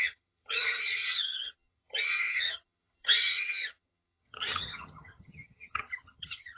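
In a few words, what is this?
animal squeal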